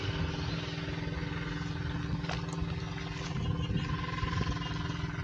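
Steady machine hum with a low rumble underneath, from an irrigation well's electric pump running.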